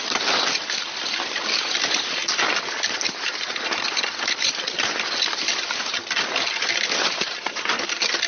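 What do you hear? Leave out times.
Cross-country skis scraping and swishing over a packed, groomed snow trail, with a steady run of small irregular scuffs and clicks from skis and poles.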